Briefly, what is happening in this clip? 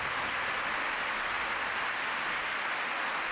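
Concert audience applauding after a short silence.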